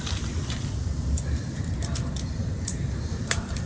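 Steady low rumble inside a moving Italo high-speed train carriage, with a few light clicks and rattles, the sharpest about three and a half seconds in.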